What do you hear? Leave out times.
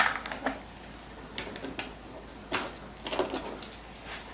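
Banana plugs being pulled out of speaker binding posts and the speaker cable handled: a series of faint, scattered clicks and light knocks.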